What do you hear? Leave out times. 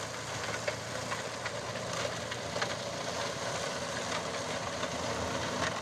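John Deere tractor running steadily under load while its rear-mounted flail mulcher chops and crushes olive prunings into mulch, a dense, continuous grinding racket over the engine hum.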